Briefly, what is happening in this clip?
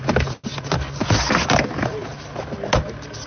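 Irregular clicks and knocks of makeup palettes being handled in a plastic storage drawer.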